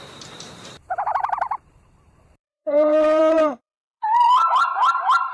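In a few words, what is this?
animal calls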